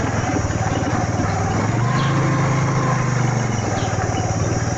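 Motorcycle engine running at low speed while riding over a rough, bumpy dirt trail, its note rising and getting louder about two seconds in, then easing off again.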